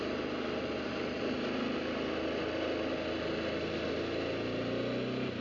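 BMW G650GS single-cylinder motorcycle engine running steadily while riding, under a steady rush of wind noise. The engine note drops shortly before the end as the bike slows.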